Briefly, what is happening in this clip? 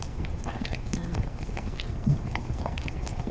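A dog licking yogurt from a spoon.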